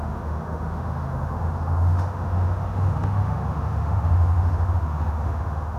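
Steady low background rumble with no distinct events, swelling slightly about one and a half seconds in and again a little past the middle.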